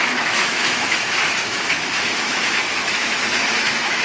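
Motorised Lego trains running on plastic track: a steady whirring rattle of the small electric motors and the wheels over the track.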